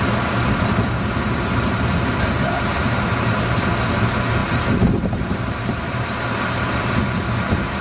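An engine idling steadily: a continuous low hum over a dense rumble, with no change in pace.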